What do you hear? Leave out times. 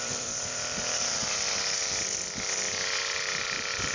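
Gas string trimmer running as it cuts grass, its small engine dipping and rising in pitch as it is throttled.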